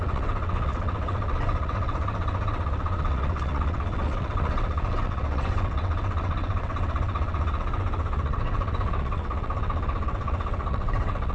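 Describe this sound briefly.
Swaraj 855 tractor's three-cylinder diesel engine running steadily as the tractor drives along, heard from the driver's seat.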